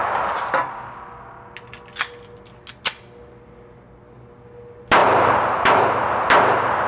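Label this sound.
pistol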